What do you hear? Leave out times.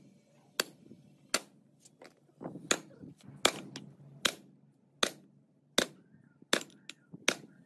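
Hammer blows on a steel pipe drift set over a gear reducer's shaft.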